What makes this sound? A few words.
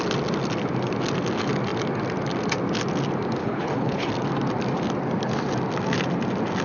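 plastic wrapping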